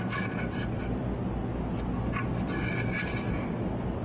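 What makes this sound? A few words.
handling noise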